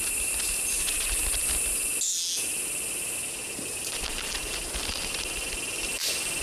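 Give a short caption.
Red-capped manakins displaying: a scatter of sharp wing snaps and four louder short rasping bursts over a steady high insect drone.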